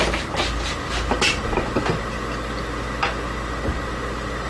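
Hands working a small part loose on a benchtop drill bit sharpener: light rubbing and a few sharp clicks, several in the first second and a half and one about three seconds in.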